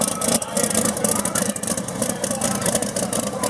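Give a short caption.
Doorslammer drag car's race engine running at a low, lumpy idle as the car rolls slowly, with a steady rough note and sharp, irregular exhaust crackles.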